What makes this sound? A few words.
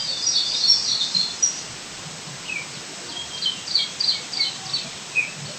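bird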